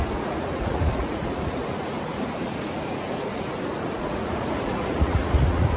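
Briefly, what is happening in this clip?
Fast, shallow river rushing over rocks and rapids: a steady, even rush of water.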